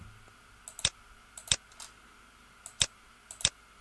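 Computer mouse button clicking while checkboxes are ticked: about five sharp single clicks, spaced half a second to a second apart.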